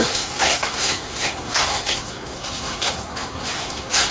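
Thin cooked flatbread for chakhchoukha being torn into pieces by hand, a run of irregular crackles and rustles.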